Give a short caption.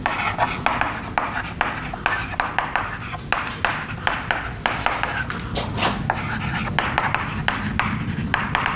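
Chalk writing on a blackboard.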